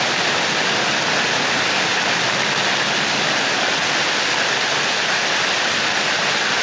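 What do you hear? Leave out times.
Fountain jets spraying and splashing steadily into a pond, an even rushing of water.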